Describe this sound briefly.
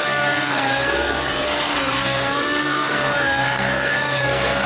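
Outrage Velocity nitro RC helicopter's glow engine and rotor running hard, the pitch rising and falling over and over as it is flown through aerobatics.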